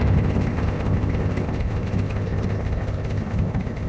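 Truck engine running steadily with road and wind noise while driving; a low steady hum comes in about three seconds in.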